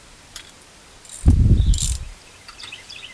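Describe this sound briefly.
A ratchet wrench clicking on a mower blade's centre bolt under a garden tractor's cutting deck.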